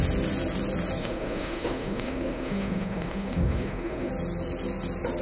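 Chopped shallots and garlic sautéing in oil in a non-stick pan: a steady sizzle over a constant low hum, with one short knock of the spatula against the pan just before the end.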